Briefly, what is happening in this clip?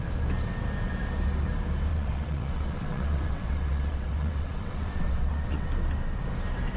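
Inside a Moscow Metro 81-775/776/777 'Moskva-2020' car: a steady low hum with a faint whine.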